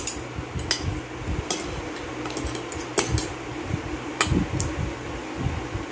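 Metal spoon and fork clinking and scraping against a ceramic plate, with about half a dozen sharp clinks at irregular intervals.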